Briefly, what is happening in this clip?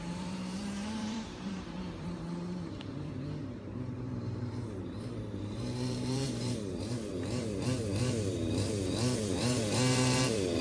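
HSP Warrior RC monster truck's 30cc petrol two-stroke engine running as the truck is driven. The pitch wavers rapidly up and down as the throttle is worked.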